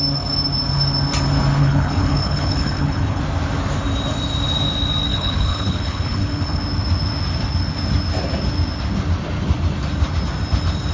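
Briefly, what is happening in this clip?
Slow-moving freight train passing close by.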